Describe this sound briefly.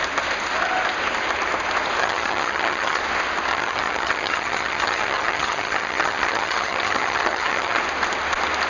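Congregation applauding.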